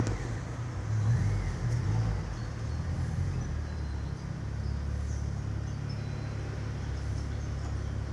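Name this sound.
rumble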